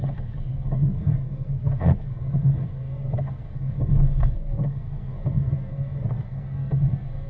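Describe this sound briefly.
A car driving on a wet, slushy road, heard from inside the cabin: a steady low rumble of engine and tyres, with a few short knocks at uneven intervals.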